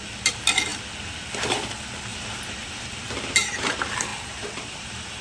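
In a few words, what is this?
stirring pot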